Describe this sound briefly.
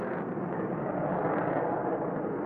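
Twin J79 turbojets of an F-4EJ Kai Phantom II in a steep high-rate climb just after takeoff.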